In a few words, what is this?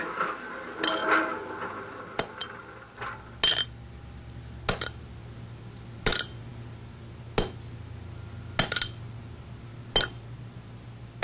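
metal strikes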